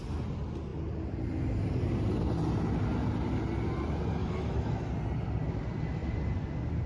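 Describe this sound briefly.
Transit buses pulling away.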